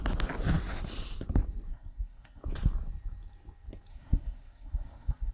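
Rumbling handling noise from the webcam being turned around, for about two seconds, then scattered low thumps and knocks with a faint steady tone underneath.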